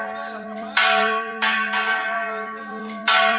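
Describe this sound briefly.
Church bells of the Basílica de Zapopan rung by clappers pulled on ropes, in a Mexican repique de pino.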